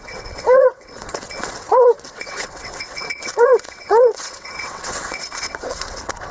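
Sabueso Español hound giving tongue on a wild boar scent trail: five short, loud yelping barks, each rising and falling in pitch, spaced unevenly with the last two close together.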